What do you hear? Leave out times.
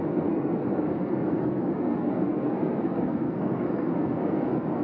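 Steady cabin noise of a jet airliner at cruise, heard from inside the cabin: an even, unchanging mix of engine and airflow noise with its weight in the low-mid range.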